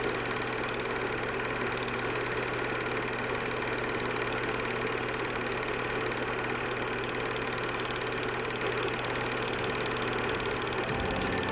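A steady drone of several held tones, unchanging and without rhythm.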